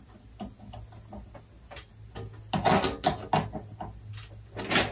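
Snare wires and strainer hardware of a vintage Sonor snare drum being fitted by hand: scattered light clicks and taps, with a quick flurry of them about three seconds in and another knock near the end.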